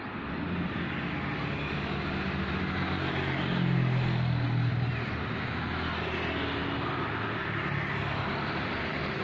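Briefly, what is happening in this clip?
Road traffic.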